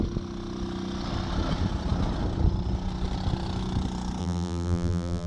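Quad bike engine running at a steady idle, holding one even pitch.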